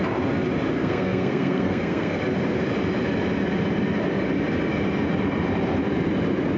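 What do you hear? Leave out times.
A long freight train of louvred boxcars and container flat wagons rolling past at speed: a steady, even rumble of steel wheels on rail, with some thin, steady whining tones above it.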